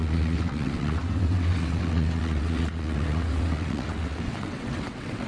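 A Toyota minivan's engine running with a low hum as it drives off over a wet gravel road. The hum fades about four seconds in, leaving a steady hiss.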